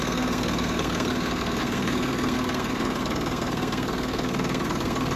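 Swaraj 744 FE tractor's three-cylinder diesel engine idling steadily, with an even diesel clatter.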